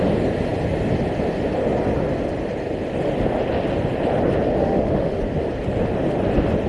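Steady, loud rush of whitewater rapids around an inflatable raft, with a deep rumble.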